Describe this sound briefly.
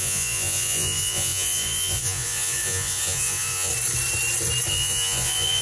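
Electric miniature turbofan engine model starting up.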